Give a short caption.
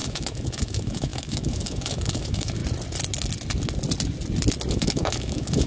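Wood fire crackling, with frequent small pops and a few sharper snaps over a steady low rush.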